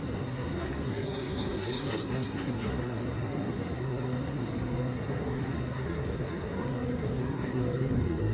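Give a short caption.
Mercedes-Benz O500U city bus's diesel engine heard from inside the Caio Millenium BRT body, running steadily as the bus travels.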